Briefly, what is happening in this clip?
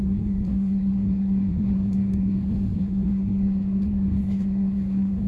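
Steady cabin drone inside an Airbus A320 on the ground, a constant low hum held at one pitch over a low rumble.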